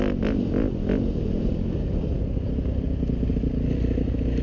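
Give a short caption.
Yamaha 250 dirt bike engine revving up and down as it is ridden over rough grass, heard close from the rider's helmet camera. Frequent clattering knocks come from the bike bouncing over the bumpy ground.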